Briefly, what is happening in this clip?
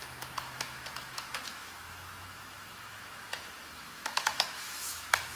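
Computer keyboard being typed on in short, irregular bursts: a few scattered key clicks.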